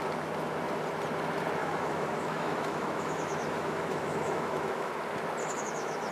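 Steady hum and rumble of a passing container ship's engines and machinery. A small bird chirps in short, high, descending runs of notes several times over it.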